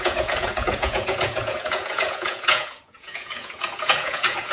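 Wire whisk beating thin pancake batter in a plastic bowl: rapid, even strokes, with a brief pause about three seconds in.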